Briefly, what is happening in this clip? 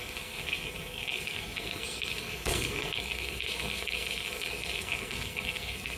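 Wooden ball sculpture rolling over wooden floorboards: a faint, continuous crackling rumble of small ticks.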